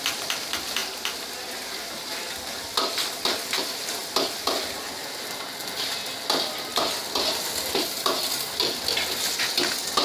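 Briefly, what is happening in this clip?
Egg frying in hot oil in a steel wok, sizzling steadily, while a metal ladle taps and scrapes against the pan.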